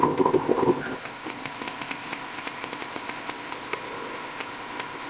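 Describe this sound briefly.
Water in a Darwish Syrian hookah's base bubbling as smoke is drawn through the hose.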